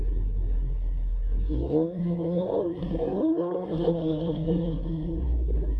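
Idling 2003 Ford Focus ZX3 Zetec four-cylinder through race headers and a catless exhaust. About one and a half seconds in it is revved once, held up for about two seconds, then drops back to a steady idle.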